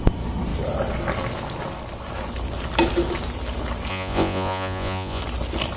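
Chicken and chana dal simmering in a steel pot, bubbling softly, as a wooden spoon stirs through the thick mixture and knocks against the pot a couple of times.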